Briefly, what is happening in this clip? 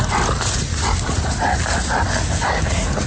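A German Shepherd puppy and an older dog play-fighting: a quick, irregular run of short dog noises and scuffling.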